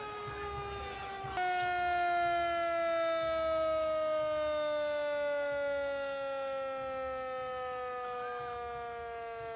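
Fire truck's mechanical siren winding down, one long tone falling slowly and steadily in pitch; it jumps louder and higher about one and a half seconds in, then keeps sliding down.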